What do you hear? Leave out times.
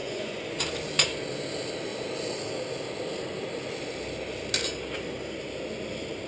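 Steady whir of a coal forge's air blower.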